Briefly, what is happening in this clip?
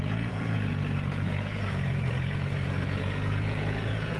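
Off-road vehicle engine running low.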